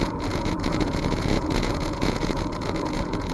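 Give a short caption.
Steady wind buffeting and rolling noise from a bicycle ridden along a trail, a continuous rumble that rises and falls without a break.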